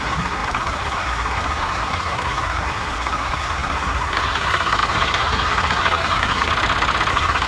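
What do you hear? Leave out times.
Tractor engines running steadily.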